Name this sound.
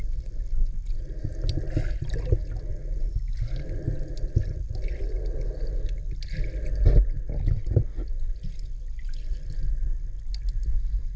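water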